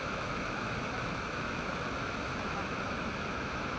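Muddy floodwater pouring over the edge of a low embankment in a broad cascade, a steady rushing of water.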